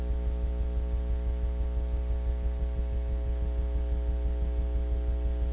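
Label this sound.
mains hum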